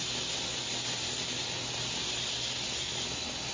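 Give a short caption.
Power tools in succession. First a bench drill press boring into wood with a steady motor hum.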